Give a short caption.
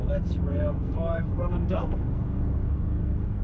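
Inside the stripped cabin of a BMW E30 race car, its naturally aspirated M30 straight-six running at low speed, with a series of sharp clicks and knocks.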